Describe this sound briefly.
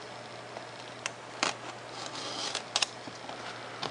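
Craft knife blade cutting 3 mm Depron foam sheet along a plastic ruler: scattered short scratches and clicks.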